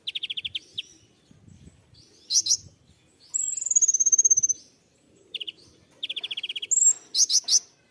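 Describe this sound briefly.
Van Hasselt's sunbird (kolibri ninja) calling in short bursts of sharp, high chips and falling whistles.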